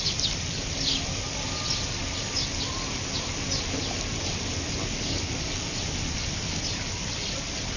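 Outdoor ambience of light rain falling steadily, with short high chirps scattered through, most of them in the first half.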